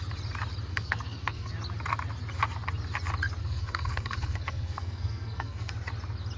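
Irregular light clicks and knocks, many in quick succession, over a steady low hum.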